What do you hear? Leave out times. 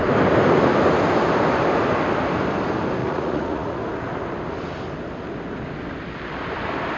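Surf breaking on a pebble-and-cobble beach.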